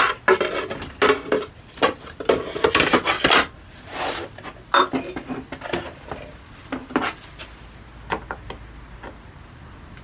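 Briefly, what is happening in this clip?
Handling the parts of an antique wooden writing box on a workbench: a busy run of sharp knocks and clatters of wood and small metal parts, with stretches of scraping.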